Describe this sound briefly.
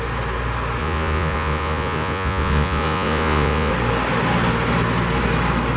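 Tractor engine running steadily under load as the tractor plows snow with a front-mounted blade.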